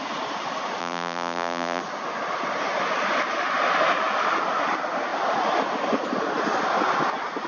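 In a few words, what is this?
wind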